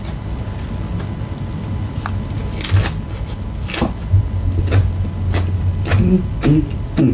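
Close-miked eating: fingers picking through a taco salad, then crunching and chewing a mouthful of chips. The two loudest crunches come about two and a half and three and a half seconds in, and softer chewing and mouth sounds follow near the end.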